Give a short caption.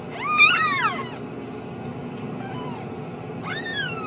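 Newborn Ragdoll kittens mewing: about six short, high-pitched cries, each sliding down in pitch.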